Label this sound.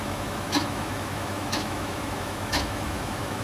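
clock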